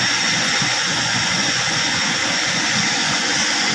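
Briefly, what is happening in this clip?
Swift river current rushing past, a steady unbroken noise of fast-flowing water.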